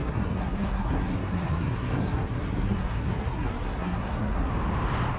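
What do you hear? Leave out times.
Steady rumble of tyre and wind noise from a car driving along a paved road.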